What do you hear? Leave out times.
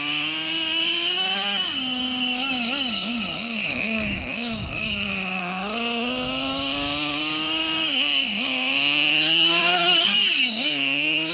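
Small nitro glow engine of a radio-controlled truck running and revving up and down over and over as it is driven, the pitch rising and falling with each burst of throttle.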